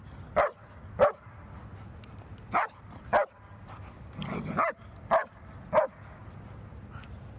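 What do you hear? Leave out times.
German Shepherd dogs at play.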